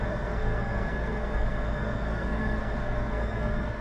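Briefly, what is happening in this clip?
Case IH 8940 tractor's diesel engine running, heard from inside the cab as a steady hum.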